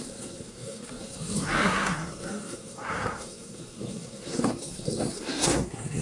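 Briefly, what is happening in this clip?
A person eating doenjang stew with a spoon.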